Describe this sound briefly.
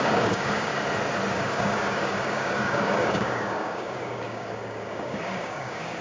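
Car driving along a road: a steady engine drone under tyre and road noise.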